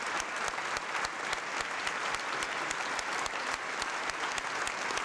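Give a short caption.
Large audience applauding: many hands clapping in a dense, steady wash of sound.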